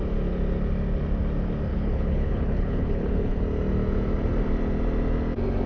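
Honda CRF300 Rally's single-cylinder engine running at low road speed as the motorcycle rolls through town streets, a steady engine note with a low rumble. The note shifts slightly about three and a half seconds in, and there is a short click near the end.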